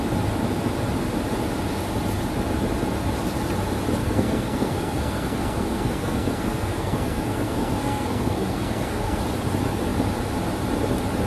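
Steady rushing background noise with a faint, even hum, like ventilation or equipment running, played back at four times speed.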